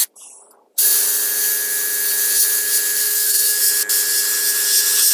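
Airbrush spraying paint: a steady hiss of air and paint that starts about half a second in, with a low steady hum alongside, dipping briefly near the end as the trigger eases.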